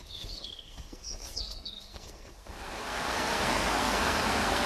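Birds chirping in short calls, then about three seconds in a steady rush of water pouring into a bellmouth reservoir overflow spillway rises and takes over as the loudest sound.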